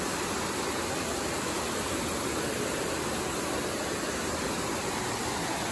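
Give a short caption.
FlowRider surf simulator's pumped sheet of water rushing steadily over the riding surface, a loud, even rushing noise.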